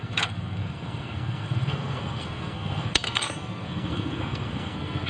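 Metal spanner clicking and clinking on a 12 mm bolt as it is worked loose on a motorcycle's rear brake: a few sharp metallic clicks, the loudest about three seconds in with a brief ring after it, over a low steady background rumble.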